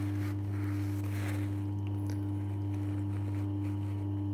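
Low, steady hum with a few faint rustles.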